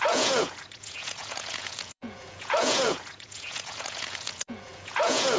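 A man sneezing loudly, the same sneeze repeated three times at even intervals about two and a half seconds apart; each is a short, sharp burst with a falling vocal 'choo'.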